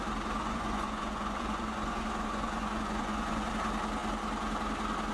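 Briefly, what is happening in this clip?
A loaded light diesel truck creeping slowly onto a weighbridge, its engine running low.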